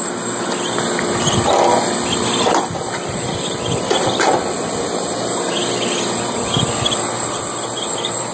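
A flock of ducklings peeping steadily in high, thin chirps, with a few louder short sounds about two and four seconds in.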